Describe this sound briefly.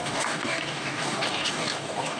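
Soapy water crackling and lightly splashing as a rusty steel rake head is moved through the suds, with scattered small clicks.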